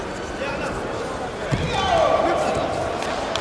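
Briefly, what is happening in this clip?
Voices calling out in a large hall.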